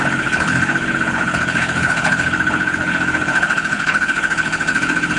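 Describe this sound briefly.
Engine of a John Deere Gator six-wheel utility vehicle running as it is driven slowly up a ramp, its pitch shifting a few times with the throttle. A steady high whine runs over it throughout.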